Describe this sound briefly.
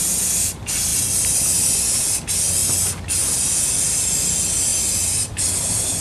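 Aerosol spray-paint can hissing in long passes while a bare wood bench gets a coat of paint. Each pass is broken by a short pause as the nozzle is let go.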